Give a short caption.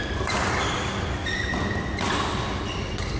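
Badminton doubles rally: rackets striking the shuttlecock in sharp hits at irregular intervals, echoing in a large hall over a steady low hum.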